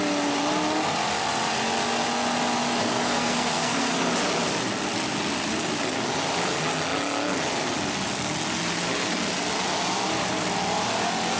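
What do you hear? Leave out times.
Several full-size demolition derby cars revving hard at once, their engine pitches rising and falling as they accelerate, reverse and ram each other. The odd crunch of a collision cuts through now and then.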